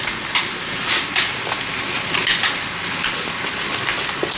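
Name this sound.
buzzer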